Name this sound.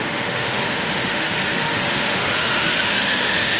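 jet engine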